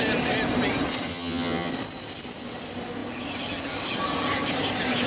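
Freight train of autorack cars rolling past at close range: a steady rumble and rattle of steel wheels on rail. A thin high squeal rises about two seconds in and fades a second or so later, then comes back faintly near the end.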